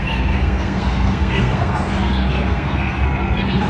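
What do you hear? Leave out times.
City ambience heard from high up.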